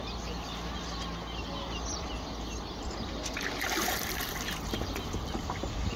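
Outdoor pond-side ambience: water lapping under a steady low rumble, with a short rustling burst about three and a half seconds in.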